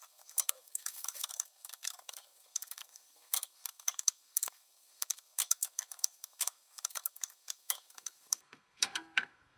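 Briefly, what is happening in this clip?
Wrenches and metal hand tools clicking and clinking irregularly against metal fittings while the fuel filter assembly is worked on, with the engine off.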